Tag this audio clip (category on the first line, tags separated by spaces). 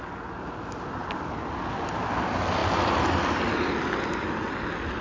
Soundscapes > Urban
car tampere vehicle